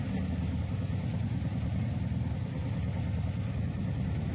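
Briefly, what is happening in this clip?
A 400 hp 1972 Chevrolet Nova's engine idling, loud and steady.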